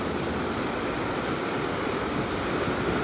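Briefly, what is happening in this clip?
Steady rush of churned white water alongside a moving sportfishing boat, with a low steady rumble underneath.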